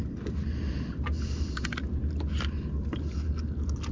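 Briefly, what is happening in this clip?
Steady low rumble under many small clicks, taps and scrapes from a flounder being handled and unhooked over a boat deck.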